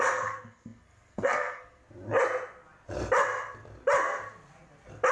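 Golden retriever puppy barking at its own reflection in a mirror: short, sharp barks about once a second.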